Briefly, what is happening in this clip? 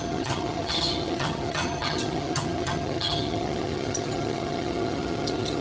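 Hand hammer striking hot steel on an anvil in runs of several quick blows.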